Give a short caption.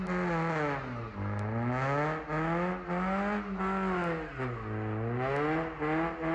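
A car engine revved hard, over and over.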